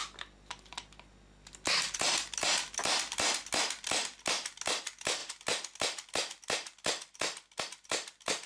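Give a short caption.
HFC C96 non-blowback airsoft pistol firing sharp gas shots with no slide action. A few shots come first.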